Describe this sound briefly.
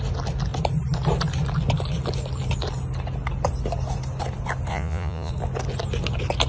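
Porcupine chewing and biting into a whole tomato.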